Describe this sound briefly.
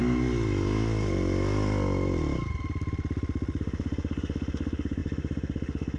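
Dirt bike engine revving.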